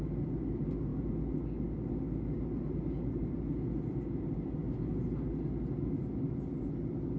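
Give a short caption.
Steady cabin roar of a Boeing 737-800 in flight at altitude: the rush of airflow and the CFM56-7B turbofans heard from a window seat over the wing. The noise is deep and unchanging, with a faint steady high tone above it.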